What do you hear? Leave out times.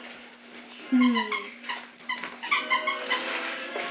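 A dog at a plastic-wrapped chew bone, with runs of short, high squeaks.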